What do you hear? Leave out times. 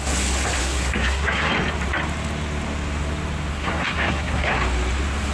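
Caterpillar hydraulic excavator's diesel engine running steadily while the machine works its bucket over gravel, with frequent crackling clicks and crunches of stone throughout.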